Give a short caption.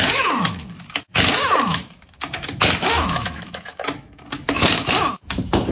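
Air impact wrench hammering wheel nuts loose with a regular impact socket, in a series of short bursts; after each burst the motor's pitch falls as it spins down.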